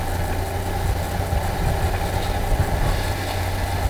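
A motorboat engine running steadily at low speed, mixed with a fluctuating low rumble of wind and water.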